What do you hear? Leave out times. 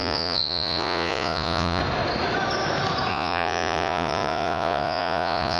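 Basketball game in play on a hardwood gym floor.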